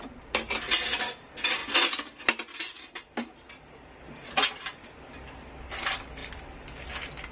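A hard plastic case being handled and opened, with a run of sharp plastic clicks and clatters and small loose items, including coins, rattling inside.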